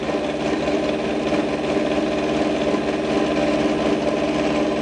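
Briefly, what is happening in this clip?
Lathe spinning an angled milling cutter while it mills a V-slot in a float lock vise jaw fed across on the cross slide. The cut has a steady chatter because the work is not held as rigidly as on a milling machine.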